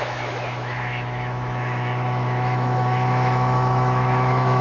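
A small motorboat's engine running at a steady pitch, a constant hum that grows slowly louder as the boat draws nearer.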